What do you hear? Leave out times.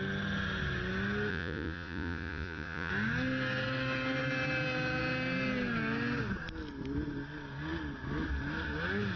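Snowmobile engine running under way as the machine crosses snow.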